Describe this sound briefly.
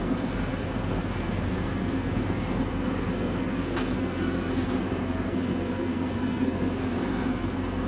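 Class 175 diesel multiple unit heard from inside while under way: a steady underfloor diesel engine drone with wheel and running noise.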